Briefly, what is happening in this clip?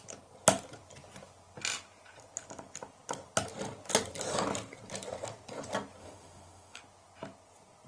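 K'nex plastic rods and connectors clicking and snapping together as a model car is put together by hand, with pieces knocking on a wooden tabletop: irregular small clicks and snaps, a few sharper than the rest.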